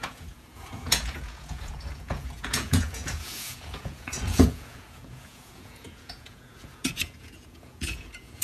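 Scattered light clicks, taps and clinks of small hard objects being handled on a workbench, with a sharper knock a little under four and a half seconds in.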